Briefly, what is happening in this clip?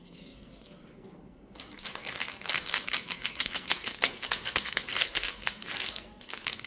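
Clear plastic candy wrapper crinkling and tearing as it is pulled open by hand.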